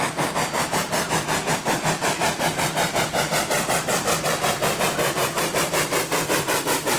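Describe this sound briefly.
Rio Grande Southern #20 narrow-gauge steam locomotive working past with its train, a quick, even run of beats.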